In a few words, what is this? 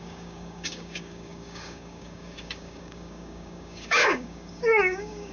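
dog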